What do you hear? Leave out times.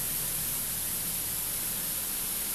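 MacNeil in-bay express car wash running: a steady, loud hiss of water jets spraying from the overhead arch onto a car, with a low machine hum from the spinning wrap-around brushes underneath that shifts in pitch now and then.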